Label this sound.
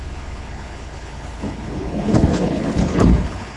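sliding door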